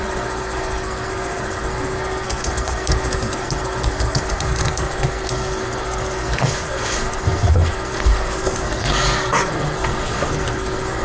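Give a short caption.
Typing on a computer keyboard.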